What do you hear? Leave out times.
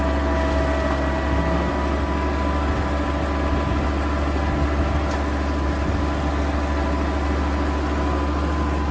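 Small front-loader tractor's engine running steadily as the tractor is driven along.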